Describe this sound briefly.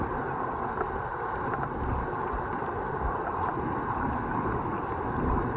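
Muffled underwater water noise picked up by a submerged waterproof compact camera: steady rushing and gurgling.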